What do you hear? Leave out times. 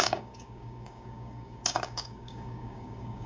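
Small metal parts of a Mul-T-Lock Interactive padlock clicking and clinking as the lock is taken apart by hand.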